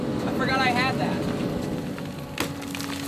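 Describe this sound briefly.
Volvo excavator running as its bucket and hydraulic thumb push over and break up a tree, the wood cracking and splintering.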